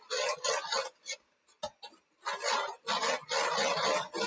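Electric hand mixer beating egg whites in a glass bowl, the beaters rattling and scraping against the glass in uneven bursts. The whites are frothy and turning white on the way to stiff peaks.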